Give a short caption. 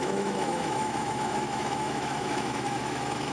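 Two-stroke 750 jet-ski engine in a small aluminium jet dinghy running steadily at a fast idle, its jet pump pushing out water.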